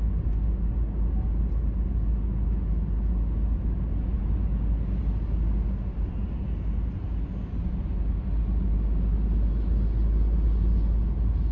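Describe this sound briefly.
A car driving.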